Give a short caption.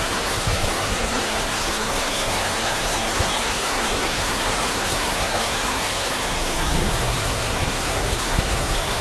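Steady rain falling in an even hiss.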